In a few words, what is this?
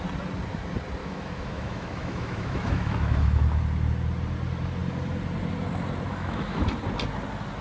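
diesel train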